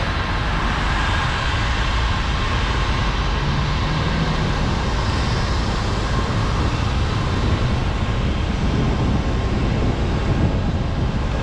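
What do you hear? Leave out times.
Car driving in the rain: steady road and tyre noise on wet pavement.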